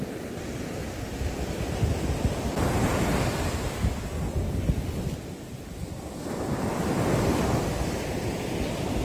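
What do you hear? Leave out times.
Ocean surf breaking and washing up a sandy beach.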